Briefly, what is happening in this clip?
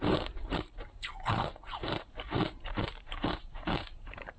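Hard ice dusted in matcha powder being bitten and chewed close to the microphone.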